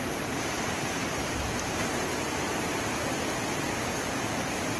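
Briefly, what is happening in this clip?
Heavy rain falling: a steady, even hiss with no breaks or separate drops standing out.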